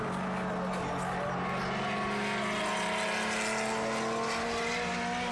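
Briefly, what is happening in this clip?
A group of historic race cars running past on the circuit, several engine notes overlapping, some rising and some falling in pitch as the cars go by.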